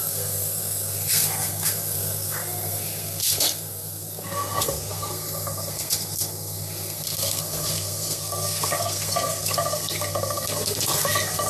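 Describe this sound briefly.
Fenugreek seeds crackling and spattering in hot oil for a tempering.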